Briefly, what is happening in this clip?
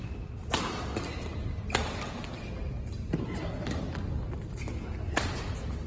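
Badminton rally.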